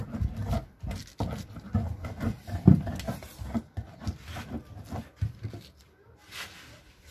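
Irregular knocks and thuds of rujak being made by hand: a knife cutting fruit against the table and a pestle pounding in a wooden cobek mortar, with one loudest thud about two and a half seconds in. A soft scraping hiss comes near the end.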